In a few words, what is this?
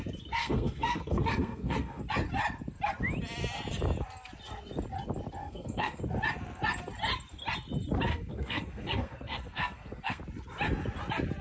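dog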